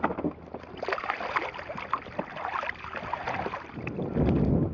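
Water splashing and lapping against a jet ski's hull as a snapper is let go over the side. About four seconds in, a low rumble of wind on the microphone comes up.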